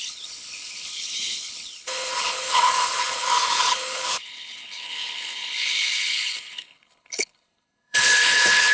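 Angle grinder cutting a steel plate, then the plate's edge ground on a belt grinder, both throwing sparks. After a short silence near the end, a drill press comes on abruptly and runs loud and steady with a high whine.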